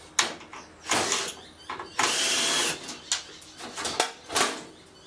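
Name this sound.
cordless drill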